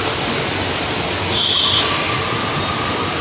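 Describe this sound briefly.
Outdoor insect ambience: a steady high insect drone with scattered short, high chirps.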